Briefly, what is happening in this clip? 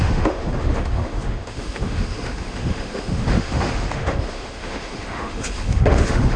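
Mountain bike descending a dirt trail at speed: wind rumbling on the microphone, with the bike's tyres and frame rattling and knocking over bumps. The rumble surges and eases as the speed changes.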